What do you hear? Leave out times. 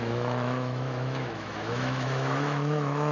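Small competition hatchback's engine pulled hard through a slalom, its pitch falling and rising as the throttle is lifted and reapplied between the cones.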